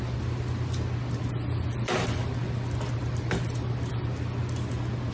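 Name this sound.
oven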